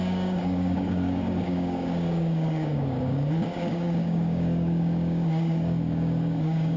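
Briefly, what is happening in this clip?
Vintage sedan race car's engine heard from inside the stripped cockpit, held loud at high revs.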